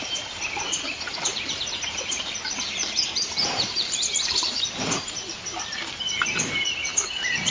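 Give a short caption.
Many small birds chirping and singing together, dense and continuous, with a few short thumps scattered through it.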